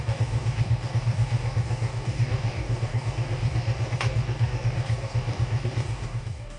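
Suzuki Smash 115's single-cylinder four-stroke engine idling with an even, rapid low throb. There is a brief click about four seconds in, and the engine fades out near the end.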